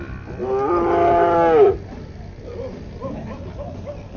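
A bovine mooing once, one loud call of just over a second that drops in pitch as it ends.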